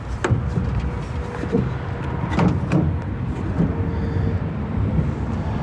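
Four sharp knocks, the loudest two close together about two and a half seconds in, over steady background noise.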